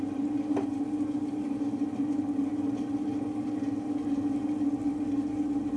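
Tabletop wet grinder running steadily, its motor humming as the stone rollers grind soaked idli rice into batter. One brief click about half a second in.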